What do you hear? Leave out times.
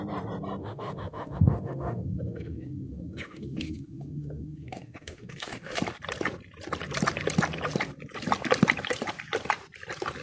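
Dog lapping water from a rain puddle: fast, repeated wet laps and small splashes.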